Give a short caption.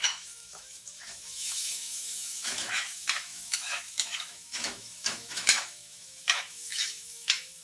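Sliced white onion sizzling in hot oil with ginger and garlic in a frying pan, while a metal spatula stirs it with repeated scraping and knocking strokes against the pan.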